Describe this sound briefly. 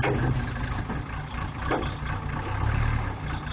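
Case 480C backhoe loader's engine idling, with a few sharp clanks.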